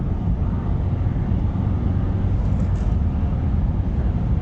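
Peugeot 407's 2.2 HDi twin-turbo four-cylinder diesel pulling hard in fifth gear at full throttle, heard from inside the cabin as a steady deep drone mixed with road noise.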